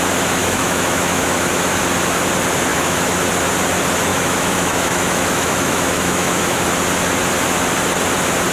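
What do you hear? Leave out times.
Steady rush of wind over a camera mounted outside under the wing of a Cessna 205 in cruise flight, with the steady drone of its six-cylinder piston engine and propeller as faint low tones beneath. The sound does not change.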